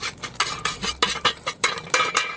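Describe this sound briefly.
Magnesium-alloy drilling swarf from a VW Beetle gearbox bellhousing burning in a tin under a flame, crackling and spitting in quick irregular pops.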